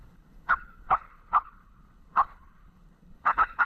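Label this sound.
turkey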